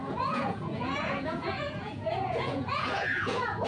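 Children's voices talking and calling out, with a sharp click near the end.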